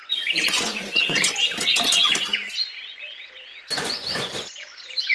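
Birds chirping: many quick calls that glide up and down. There is a short, heavy low thump at the very start and a brief burst of noise about four seconds in.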